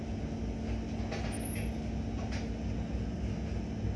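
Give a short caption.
A vessel's engine running steadily.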